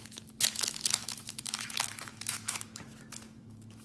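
Wrapper of a trading-card pack crinkling and crackling as it is opened and handled. The crackles come in a quick, dense run that thins out about three seconds in.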